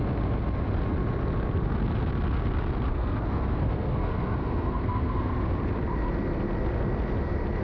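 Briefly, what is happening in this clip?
Sodi racing kart engine running at race pace, its pitch rising and falling through the corners, under a steady rush of wind on a helmet chin-mounted camera.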